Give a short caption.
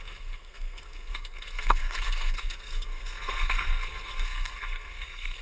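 Downhill mountain bike descending a rocky dirt trail: tyres rolling and crunching over dirt and loose rock, with a steady low rumble and several sharp knocks from the bike over rough ground.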